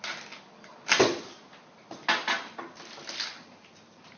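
Plastic packaging being handled, crinkling in four short bursts, the loudest about a second in.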